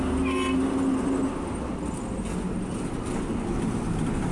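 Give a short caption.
Diesel trucks, among them a Tata SE, rumble past in street traffic.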